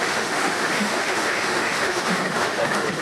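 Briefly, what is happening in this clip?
Audience applauding in a conference hall.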